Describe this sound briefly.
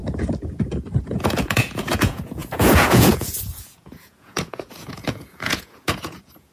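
Handling of an open multi-disc plastic DVD case and its discs: scattered clicks and knocks of plastic.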